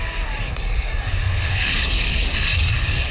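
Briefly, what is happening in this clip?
Wind of paraglider flight rushing over an action camera's microphone.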